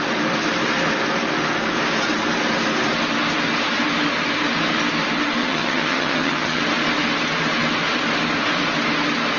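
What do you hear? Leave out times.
Batter-coated chicken pieces deep-frying in a wide pan of hot oil: a steady, dense sizzling.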